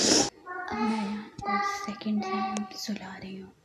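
Soft, half-whispered voice: a short breathy hiss at the start, then about two seconds of quiet murmured speech or humming with drawn-out notes.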